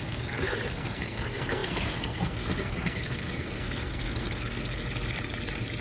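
A steady stream of water running into a plastic fish-shipping bag that already holds water, splashing and bubbling at the surface.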